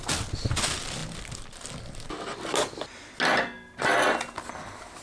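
Plastic wrapping crinkling as a pug carries it in its mouth, then a few sharp clicks and a short rustle as hands open a small cardboard box.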